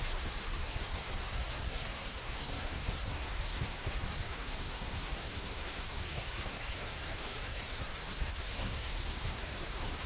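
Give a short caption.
Steady high-pitched insect drone over a low rumble.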